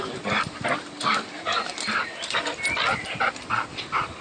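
A dog panting in quick, short, evenly spaced breaths, about three a second, while playing with a rope toy, with one louder burst about three seconds in. The dog is tiring after play.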